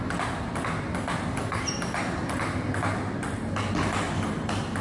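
Table tennis rally: the celluloid-type ball clicks off the paddles and the table in a quick, even rhythm of about two to three clicks a second, over a low steady room hum.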